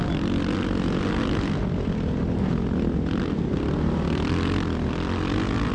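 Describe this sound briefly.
Dirt bike engine running under changing throttle while riding through sand, its revs rising and falling, with wind buffeting the action-camera microphone.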